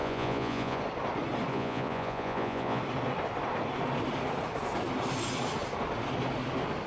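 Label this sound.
freight train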